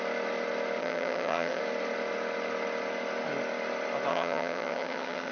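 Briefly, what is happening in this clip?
Rosa vertical milling machine's spindle drive running steadily at a high setting of its variable-speed drive, a mechanical whir with several steady tones.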